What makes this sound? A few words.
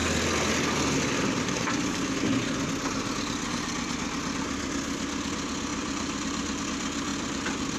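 backhoe engine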